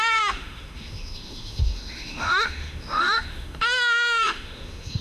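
Repeated pitched animal calls: a long arched cry at the start, two short rising cries about two and a half and three and a half seconds in, and another long arched cry about four seconds in. A faint high trill runs between them.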